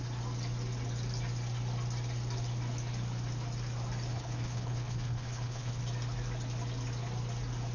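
Aquarium filter running: a steady motor hum under a constant splash and trickle of water, the hum dropping away near the end.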